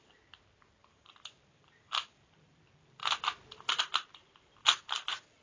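Rubik's Cube being turned by hand to scramble it: quick plastic clicks and clacks of the turning layers, a few at first and then coming fast in clusters over the last few seconds.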